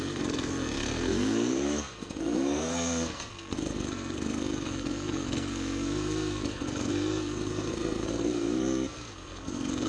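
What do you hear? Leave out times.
Two-stroke enduro dirt bike engine running hard, heard from the bike itself, its pitch rising and falling with the throttle.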